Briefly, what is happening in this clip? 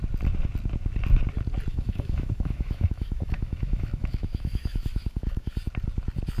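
Fishing reel being cranked while a fish is played in on a bent rod, a fast, even ticking of the reel's gears.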